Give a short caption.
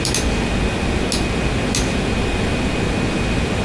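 Scattered clicks of a computer mouse and keyboard.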